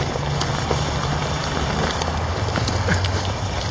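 A dog's claws clicking and scrabbling irregularly on pond ice, over a steady low rumble.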